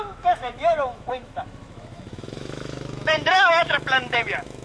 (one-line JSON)
{"title": "por calle 65 y, C., Centro, Mérida, Yuc., Mexique - Merida - le prédicateur", "date": "2021-10-24 11:00:00", "description": "Merida - Mexique\nLe prédicateur", "latitude": "20.96", "longitude": "-89.62", "altitude": "13", "timezone": "America/Merida"}